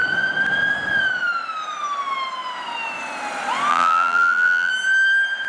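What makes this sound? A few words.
siren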